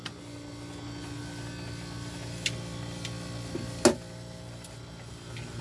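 Steady low hum of a refrigerator running. A couple of faint clicks and one sharp knock about four seconds in come as the wire shelves are handled.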